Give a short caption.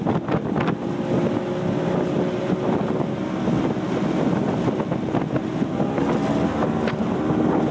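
70 hp outboard motor driving a jon boat at speed, running strongly.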